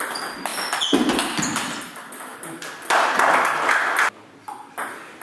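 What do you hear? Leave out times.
Table tennis rally: the plastic ball struck by rubber-faced rackets and bouncing on the table in sharp, ringing ticks.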